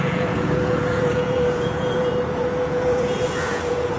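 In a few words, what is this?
horn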